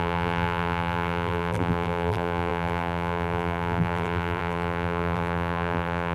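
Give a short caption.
Airbus A321neo jet airliner rolling out after landing on a wet runway: loud jet engine noise with a whine that slides slowly down in pitch as the engines spool down, fading as the aircraft slows and moves away.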